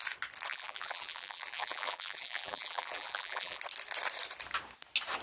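Shiny plastic candy wrappers crinkling as hands handle one and unwrap the candy: a dense run of crackles that thins out near the end.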